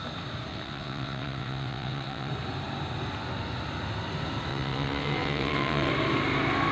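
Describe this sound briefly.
Background traffic noise.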